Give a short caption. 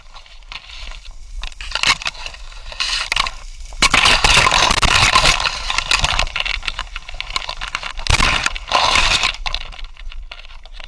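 Weimaraner wading and swimming through a reed bed, heard close from a camera on its back.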